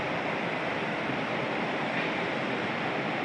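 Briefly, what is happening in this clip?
Steady, even rushing noise at a constant level with no separate clicks or knocks in it.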